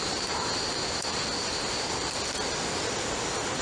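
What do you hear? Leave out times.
Rainforest insect chorus.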